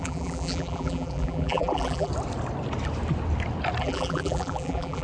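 Lake water lapping and splashing lightly against an inflatable stand-up paddle board, with a cluster of small splashes about two seconds in and more a couple of seconds later, over a low steady rumble.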